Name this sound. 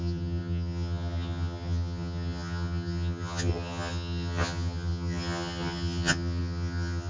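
hum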